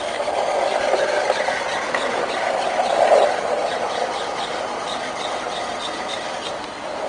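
Geared hobby servos (Hitec HS-311, modified for continuous rotation) driving a small two-wheeled robot, running with a steady mechanical whir that swells a little about three seconds in.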